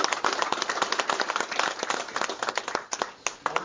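Audience clapping hands in applause, dense at first and thinning to scattered claps near the end.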